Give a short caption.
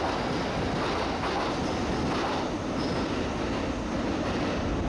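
A Kintetsu 9820 series electric train running along an underground station platform: steady rolling noise with wheels clattering over rail joints, echoing in the enclosed station.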